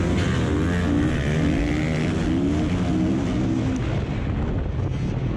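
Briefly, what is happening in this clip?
Several dirt bike engines running together, revving up and down, their pitches rising, falling and overlapping.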